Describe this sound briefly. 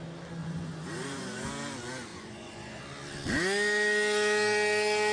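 Small handheld power tool motor spun up to a steady high speed in bursts.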